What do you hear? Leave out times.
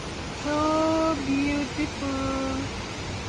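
Steady rain falling, an even hiss throughout.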